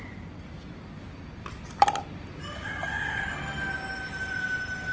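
A rooster crowing: one long held note that falls slightly in pitch, starting a little before halfway. Just before it comes a sharp click, the loudest moment.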